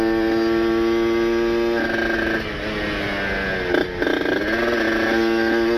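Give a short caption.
Kawasaki Ninja RR 150cc two-stroke single, with a ported cylinder, PWK 30 carburettor and ABRT20 aftermarket exhaust, pulling hard. The engine note climbs in pitch and drops sharply at each gear change, several times over.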